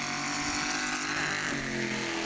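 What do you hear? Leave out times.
A single race car's engine running hard around a short oval track, its pitch rising and falling through the turns.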